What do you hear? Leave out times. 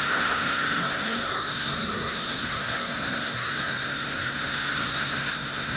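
Dental high-volume suction hissing steadily as it draws the laser plume away from the gum during diode-laser tissue removal.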